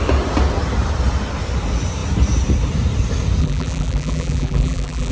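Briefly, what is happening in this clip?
Freight train of coal hopper cars rolling past at steady speed: a continuous low rumble with the rattle of steel wheels on the rails.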